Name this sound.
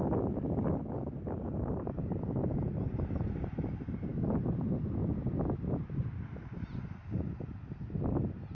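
wind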